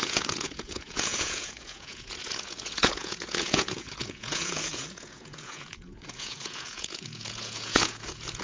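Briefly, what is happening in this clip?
Trading-card pack wrappers being torn open and crumpled by hand, a busy run of crinkling, crackling and tearing.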